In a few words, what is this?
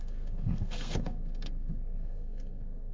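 car interior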